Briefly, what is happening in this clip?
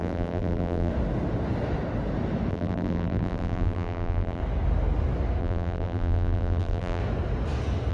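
New York City subway train running through a station: a loud, steady rumble of wheels on rails.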